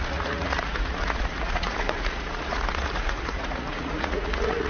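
Rain on a wet street: a steady patter made of many small drop ticks.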